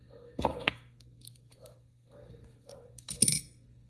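Small metal parts, such as optic mounting screws, clinking against each other and the bench as they are handled. There are two clusters of clicks: one just over half a second in, and a louder one about three and a half seconds in with a short metallic ring.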